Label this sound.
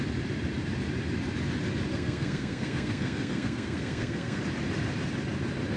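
freight train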